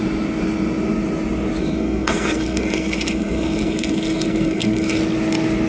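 A metal spatula knocking and scraping against a nonstick frying pan as shredded cabbage is turned. There is one sharp knock a couple of seconds in, then a run of lighter clicks, over a steady low hum.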